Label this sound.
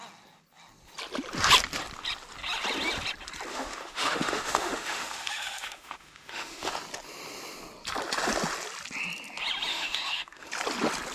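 fish splashing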